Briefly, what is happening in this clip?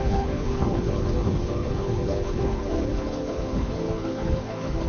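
Steady rain falling on open ground, with gusty wind buffeting the microphone as a heavy, uneven low rumble.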